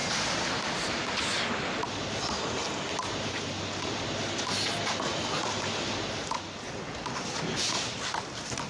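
Sharp slaps of a small rubber handball being struck by hand and smacking against the wall during a one-wall handball rally, a few seconds apart, over steady outdoor city background noise.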